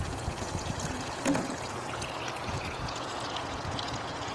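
Steady splashing of pumped water running through a homemade bucket pond filter and pouring from its PVC outlet pipe into the pond. A single brief knock about one and a half seconds in.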